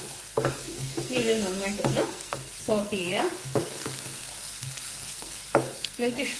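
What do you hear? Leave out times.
Diced carrot, beans and green chilli sizzling in oil in a nonstick frying pan, stirred with a wooden spatula in repeated scraping strokes with short pauses between them.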